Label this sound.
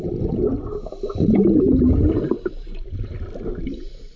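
bubbles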